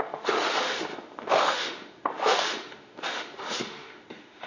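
Fingers scraping chopped red onion across a flexible plastic cutting mat into a bowl, then working it into mashed bean-and-oat dough: a run of about five short rasping strokes.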